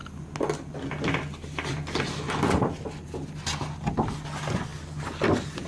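A sheet of plain paper rustling and sliding as it is handled and laid over a colouring-book page as a hand rest, in a series of soft, scattered brushes. Plain paper is used here instead of tracing paper because it makes a lot less noise.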